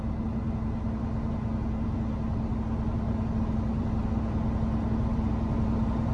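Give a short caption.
Heavy truck's diesel engine running steadily at a raised idle of about 1200 rpm, heard from inside the cab, growing slightly louder over the stretch. The engine is driving the air compressor to build air brake pressure toward 90 psi.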